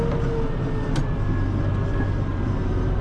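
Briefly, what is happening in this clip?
Massey Ferguson 5445 tractor's 4.4-litre Perkins common-rail diesel running steadily, with a whine that rises and falls in pitch and a few sharp clicks.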